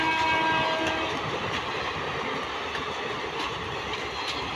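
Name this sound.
train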